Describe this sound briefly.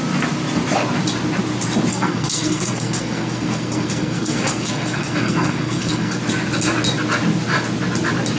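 Beagle panting softly as it moves about searching for treats.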